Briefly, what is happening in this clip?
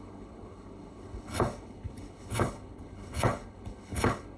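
Kitchen knife chopping green peppers and bitter melon on a wooden cutting board.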